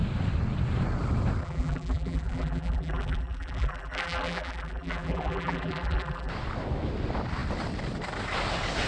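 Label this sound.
skis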